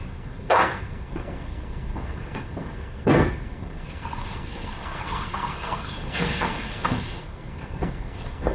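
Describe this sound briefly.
A few sharp knocks and clinks of dishes at a kitchen counter.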